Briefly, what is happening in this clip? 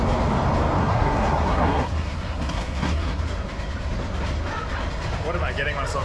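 Passenger train carriage running: a steady low rumble of wheels on rails throughout.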